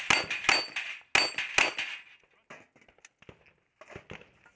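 Rapid pistol fire, about six shots in the first two seconds, each hit followed by the ringing of steel targets; then lighter clicks and knocks as the pistol is set down on the wooden table.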